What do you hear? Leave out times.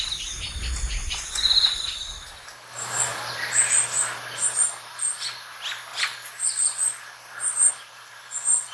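Varied tit hammering a seed with its bill.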